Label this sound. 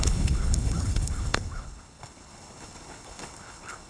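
bird calls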